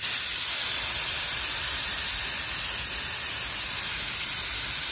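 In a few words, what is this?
tire valve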